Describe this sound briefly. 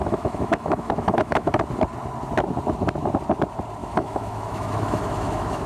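Moving car heard from inside the cabin: steady engine and road noise.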